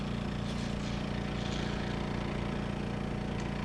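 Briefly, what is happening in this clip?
BioTek ELx405 plate washer's vacuum pump running steadily with a fast, even pulsing hum.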